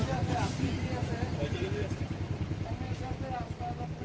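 A vehicle engine running steadily nearby, a low rumble. Indistinct voices talk over it.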